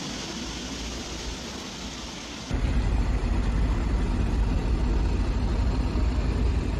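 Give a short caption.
A steady hiss of noise.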